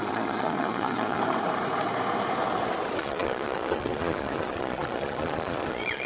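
Open safari vehicle driving off on a gravel road: a steady engine drone mixed with tyre noise.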